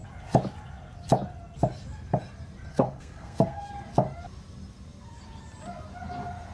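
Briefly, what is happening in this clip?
A heavy knife chopping food on a wooden cutting board.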